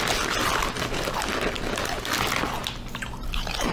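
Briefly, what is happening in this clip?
Crisps being bitten and chewed close to the microphone, a loud crisp crunching with a few short lulls, and the plastic crisp bag rustling as a hand reaches into it.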